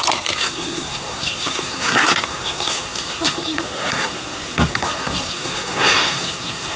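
Scattered clicks and clinks of spoons and dishes at a table, with a dull thump about four and a half seconds in, faint bird chirps and faint voices in the background.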